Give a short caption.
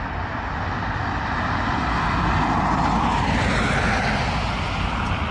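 Airbus A320-214 on final approach with gear down, its CFM56-5B jet engines growing steadily louder as it comes in low.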